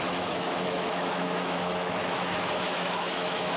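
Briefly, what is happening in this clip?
Helicopter turbine engines and rotors running: a steady rush of noise with a constant low hum.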